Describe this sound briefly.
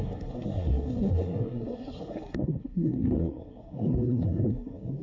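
Water splashing and sloshing at the surface from swimmers doing front crawl.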